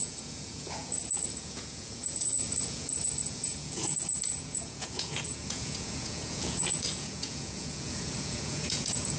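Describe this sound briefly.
Feather wand cat toy shaken in irregular bursts, giving a thin, high-pitched rattle, with a few sharp clicks between the bursts.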